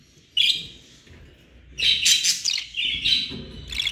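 Budgerigars chirping: one short high chirp about half a second in, then a quick run of chirps and chatter from about two seconds on.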